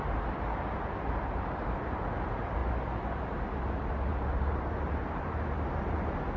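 Steady wash of dense city road traffic: a continuous hiss of tyres and engines with a low rumble that swells in the middle.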